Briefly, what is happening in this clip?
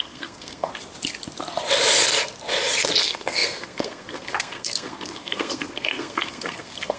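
Close-miked eating sounds of noodle soup: steady wet chewing and mouth smacks on noodles and vegetables.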